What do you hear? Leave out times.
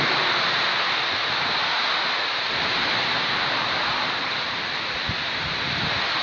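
Steady rushing hiss of running water.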